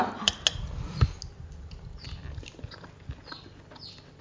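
Chopsticks and a spatula clicking a few times against a steel pot near the start, then quiet eating. Through the rest, a faint high chirp, falling in pitch, repeats about twice a second, like a small bird chirping in the background.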